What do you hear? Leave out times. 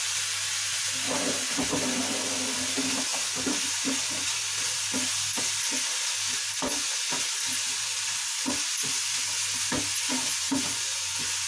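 Chopped onions and bitter gourd peels sizzling in hot oil in a frying pan, with the irregular scrapes and taps of a wooden spatula stirring them.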